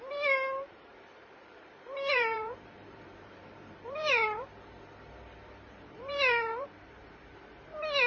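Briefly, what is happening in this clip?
Yellow (lutino) Indian ringneck parakeet mimicking a cat's meow.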